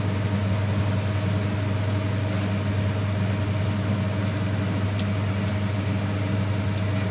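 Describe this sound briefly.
A steady low mechanical hum, level and unchanging, with a few short sharp clicks scattered through it.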